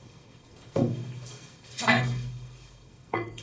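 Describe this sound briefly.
Hand-handling knocks and clatters as a metal tool and a round cover disc are picked up and set down on the deck around a shaft alley hatch. There are a few short knocks.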